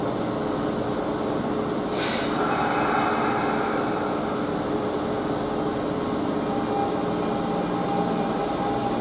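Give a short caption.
Kintetsu electric commuter train pulling out of an underground station: its traction motors whine, rising in pitch as it gathers speed, over loud wheel rumble and clatter that echoes off the platform. After an abrupt cut, a standing Kintetsu 1220 series train hums with several steady tones.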